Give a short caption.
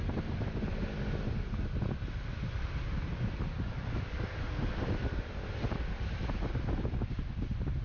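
Wind buffeting an action camera's microphone on a moving off-road vehicle, over the vehicle's engine running and the rumble of driving on a dirt trail.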